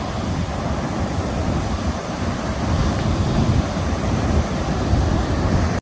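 Steady rushing noise of wind buffeting the microphone, with an uneven low rumble. It cuts off abruptly near the end.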